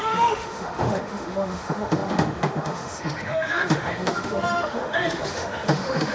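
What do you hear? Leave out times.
People talking near the microphone, with a few sharp clicks.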